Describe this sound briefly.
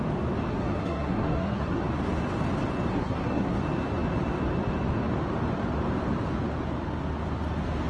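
Station platform ambience beside a standing long-distance passenger train: a steady low hum under a broad, even noise.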